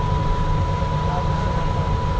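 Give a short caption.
Frankfurt Airport SkyLine people mover running along its elevated guideway, heard from inside the car: a steady rumble from the rubber tyres on the concrete track.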